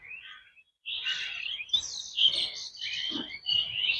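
Birds chirping, many short high calls overlapping one another.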